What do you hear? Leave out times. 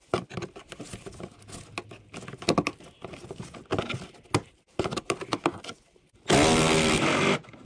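Plastic push clips on a Ford Fusion's wheel-well liner being pried out with a plastic trim tool: scattered clicks, snaps and scrapes of plastic.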